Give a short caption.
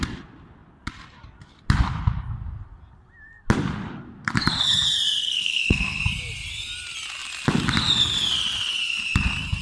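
Fireworks display.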